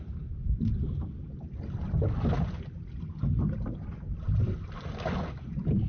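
Wind buffeting the microphone on a small open boat at sea, with water noise against the hull, two short swells of hiss and a few low thumps, the heaviest near the end.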